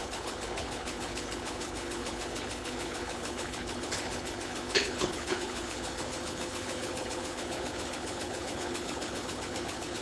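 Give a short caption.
Steady hum of a small motor, several low tones held level.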